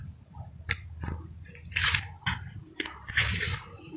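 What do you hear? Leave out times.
Cardboard jigsaw puzzle pieces being handled, slid across paper and pressed into place: irregular scrapes, rustles and soft clicks.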